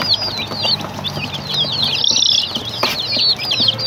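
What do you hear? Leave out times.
A box full of day-old chicks peeping: a dense, unbroken chorus of short, high-pitched falling peeps from many chicks at once.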